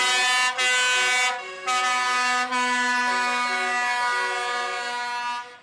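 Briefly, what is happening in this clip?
Vehicle horns sounding, several at once, in long blasts broken by runs of quick toots.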